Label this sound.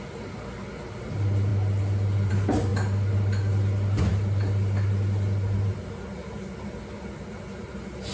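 kitchen appliance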